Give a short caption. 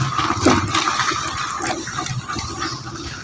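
Wind rushing over the microphone with tyre and road noise from an electric bicycle riding over a rough, unpaved lane.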